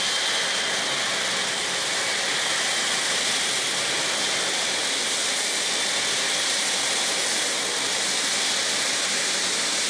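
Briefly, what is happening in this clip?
Boeing 777-300ER's twin GE90 turbofans at taxi power as the jet rolls past: a steady, loud jet whine over a rushing hiss.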